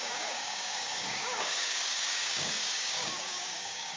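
LMS Black 5 4-6-0 steam locomotive pulling away with a train: a loud, steady hiss of escaping steam, with a few uneven low exhaust chuffs about a second apart.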